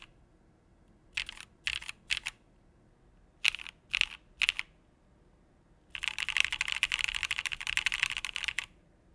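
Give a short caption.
Mechanical keyboard being typed on: a Geonworks Frog with an aluminium plate and lubed linear switches, Cream stems in Cherry Black Retool housings. Three groups of three slow keystrokes come first.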